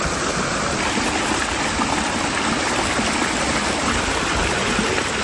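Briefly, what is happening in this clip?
Shallow stream running over the dirt and rocks of a forest campsite: a steady rush and trickle of water.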